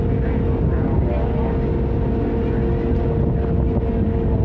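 Passenger ferry boat's engine running steadily under way: a low rumble with a constant hum, and wind buffeting the microphone.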